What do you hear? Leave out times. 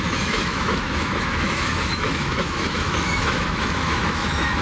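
Empty boxcars of a long freight train rolling past, their wheels making a steady, loud running noise on the rails.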